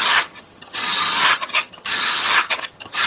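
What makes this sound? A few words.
sandpaper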